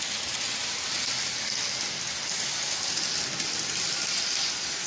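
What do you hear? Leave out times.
Steady hissing background noise with a faint low hum, staying at about the same level throughout.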